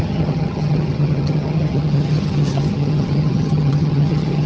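Inside the cabin of a Boeing 737-800 taxiing on the ground: its CFM56-7B engines at idle give a steady low hum with a thin, constant whine above it.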